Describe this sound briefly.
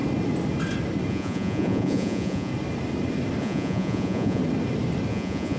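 Gantry log crane running as its grapple lifts a truckload of logs and carries it away: a continuous heavy mechanical rumble.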